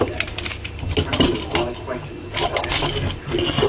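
Hard plastic action-figure parts clicking and clacking as they are handled and fitted together, a quick scatter of small clicks with a few louder clacks.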